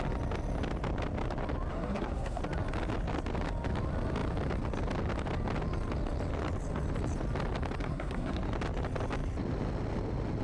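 Wind buffeting the microphone in steady gusts over the low, continuous rumble of a Harley-Davidson Low Rider ST's Milwaukee-Eight 117 V-twin cruising at freeway speed.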